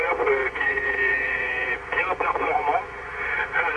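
A voice coming through an AM CB radio, thin and narrow-band, too garbled for words to be made out. It includes one steadily held sound between about one and two seconds in.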